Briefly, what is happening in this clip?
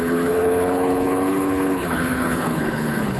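Yamaha R1 superbike's inline-four engine at race pace, heard on board.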